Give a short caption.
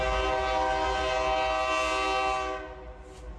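Diesel freight locomotive's multi-chime air horn blowing a long blast, another long blast, a short one and a final long one, the pattern of a grade-crossing signal. A low engine rumble runs underneath. After the last blast the loaded ballast hopper cars rumble past on the rails.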